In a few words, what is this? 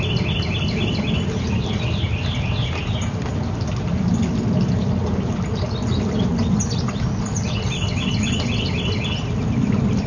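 songbird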